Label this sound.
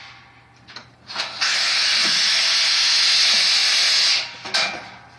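drill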